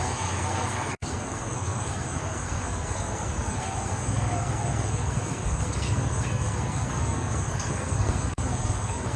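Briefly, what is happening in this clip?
Steady outdoor insect chorus of crickets or katydids, a continuous high-pitched buzz, over a steady low rumble.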